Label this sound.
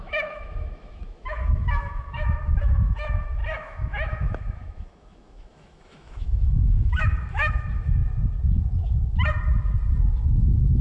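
dog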